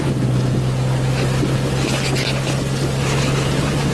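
Jeep Cherokee's 4.0-litre straight-six engine running steadily at low revs while driving slowly over dirt, heard from inside the cabin; the engine note eases slightly just after the start. A few short knocks and rattles come about two seconds in.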